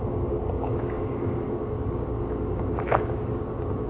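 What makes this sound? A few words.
room hum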